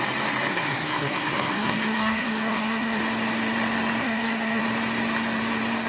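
Philco countertop blender running at a steady speed with a constant motor hum, churning soaked cashews and almond milk into cashew cream.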